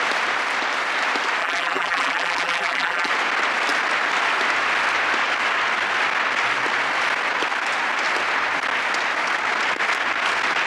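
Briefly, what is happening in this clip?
Large audience applauding steadily for a long stretch.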